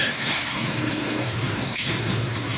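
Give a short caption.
White-rumped shamas calling in their cages.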